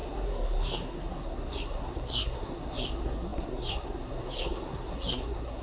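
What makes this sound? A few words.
bird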